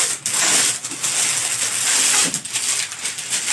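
Clear plastic garment bag crinkling and rustling in uneven bursts as a folded suit is pulled out of it.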